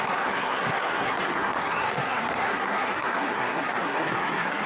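Audience applauding steadily, a dense even clatter of many hands with single claps standing out here and there.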